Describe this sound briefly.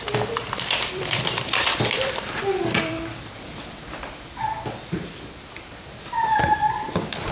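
Paper and pages rustling and tapping on a wooden lectern as notes are leafed through.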